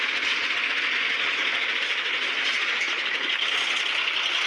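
Heavy truck running close by: a loud, steady mechanical noise that cuts off suddenly near the end.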